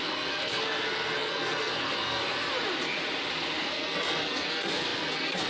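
Steady machine hum of a workshop, with a few sharp clicks and knocks as the tire is handled. The knocks come about a second in and three times in the last two seconds, the loudest near the end.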